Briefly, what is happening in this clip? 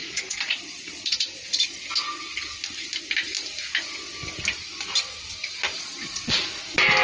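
Cumin seeds crackling in hot oil in an iron kadhai, a scatter of small pops.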